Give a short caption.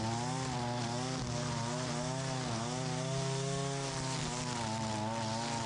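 Echo SRM-225 gas string trimmer's small two-stroke engine running at high throttle as the line cuts through tall, overgrown grass, its pitch wavering up and down.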